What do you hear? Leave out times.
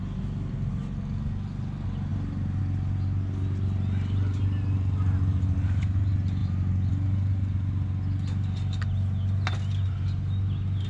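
A steady low machine hum, with small metallic clicks and jingles as pliers twist and snip the tie wires holding chain-link mesh to the fence top rail.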